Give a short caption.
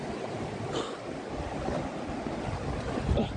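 Shallow rocky river rushing over stones: a steady wash of running water.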